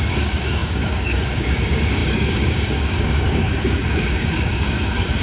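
Freight train cars rolling past close by: a steady rumble of steel wheels on the rails, with a brighter hiss coming in over the second half.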